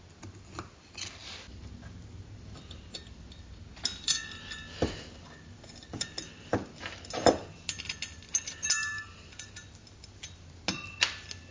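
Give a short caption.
Irregular light metallic clicks, clinks and short scrapes of a small hand tool trimming material out of an aluminium heat sink being made into a cylinder head. Some strikes ring briefly.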